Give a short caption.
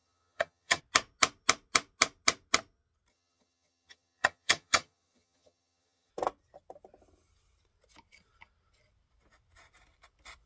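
A bench chisel pared by hand across softwood, the blade shaving and scraping the wood in soft strokes.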